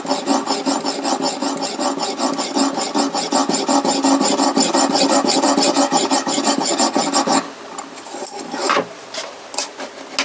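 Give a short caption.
Oil whetstone in a guided sharpener rubbing back and forth along a kitchen knife's edge in quick, even strokes.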